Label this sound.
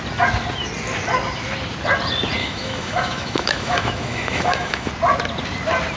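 footsteps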